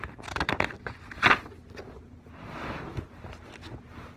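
Pages of a spiral-bound paper planner being turned and handled: irregular crinkling rustles, a sharper, louder rustle about one and a half seconds in, then a softer swish of a page.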